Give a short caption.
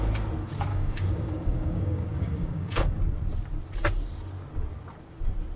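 A car heard from inside its cabin while driving: a low rumble of engine and tyres as it pulls through a turn.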